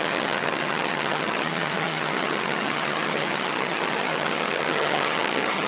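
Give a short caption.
Mountain stream rushing steadily over rocks and between boulders into a clear pool.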